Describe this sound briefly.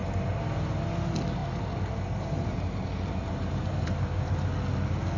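An engine running steadily: a low drone with a hum that wavers slowly up and down in pitch.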